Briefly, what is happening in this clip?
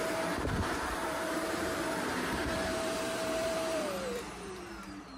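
Shark DuoClean vacuum cleaner running on a carpet with a steady motor tone, sucking up sequins, glitter and toothpicks with frequent sharp clicks and crackles as the debris rattles up into the bin.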